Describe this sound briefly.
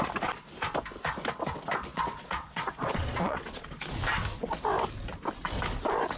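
Hens clucking as they peck at grain feed in a plastic tub, with many irregular sharp taps of beaks and grain.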